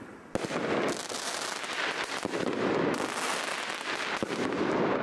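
Pyroland shell-tube fireworks (Bombenrohre) firing: sharp bangs about half a second in, again around the middle and near the end, with a steady rush of noise between them.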